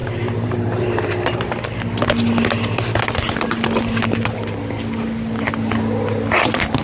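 Handling noise from a phone on a loose selfie stick: scattered clicks and knocks, with a loud burst of clattering near the end, over a steady low mechanical hum.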